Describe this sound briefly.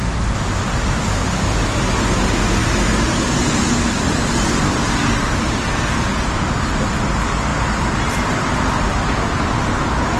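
Steady city road traffic: a continuous rumble and hiss of passing vehicles on a busy street.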